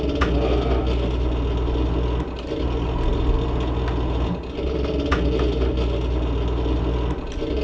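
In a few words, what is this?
hum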